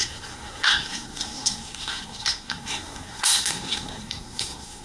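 Short arrows being slid one after another into a small glued-plywood stripper-clip box, their vanes clicking and knocking against the wood. Two knocks, about a second in and past three seconds in, stand out above the lighter clicks.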